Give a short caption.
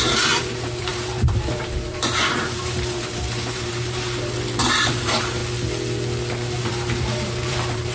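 Fried rice being stir-fried in an aluminium wok.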